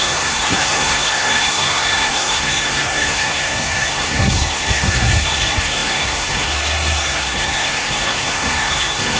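Handheld hair dryer running steadily as it dries a dog's coat: a constant rush of air with a thin steady whine. A few low thumps come about four to five seconds in.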